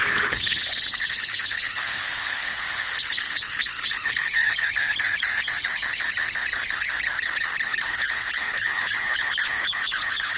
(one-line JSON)
{"title": "Кемер/Анталия, Турция - Foot shower", "date": "2021-07-13 06:25:00", "description": "Unusual sounds of foot shower", "latitude": "36.67", "longitude": "30.57", "altitude": "4", "timezone": "Europe/Istanbul"}